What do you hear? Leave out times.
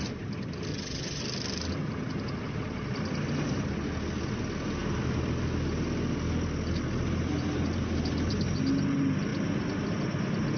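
Truck engine running as the truck drives off.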